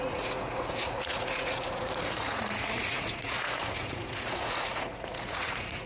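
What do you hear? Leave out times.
Footsteps crunching through dry fallen leaves, an irregular run of crackling steps.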